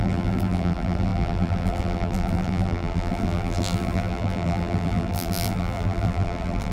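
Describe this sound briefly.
Steady interior rumble of a Class 156 diesel multiple unit in motion: its underfloor diesel engine and the wheels running on the rails, heard from inside the passenger saloon.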